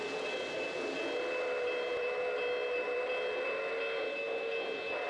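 Steady mechanical whirr and hiss of O-gauge model trains running on the layout, with a wavering hum and a faint high tone that repeats about once a second.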